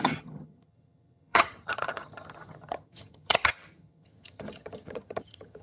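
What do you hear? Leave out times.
Irregular clicks, clatters and thunks of clear plastic food-storage containers being handled.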